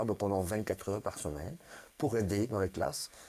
Court-St.-Étienne, Belgique - The school director
The school director is talking about his school to children and he explains what is Nonviolent Communication. This moment is recorded by children (6-8 years).